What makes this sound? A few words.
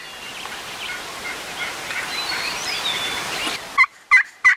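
turkey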